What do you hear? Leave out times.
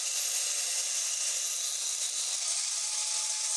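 Angle grinder with its disc against the steel shaft of a screwdriver, grinding with a steady, hissing noise.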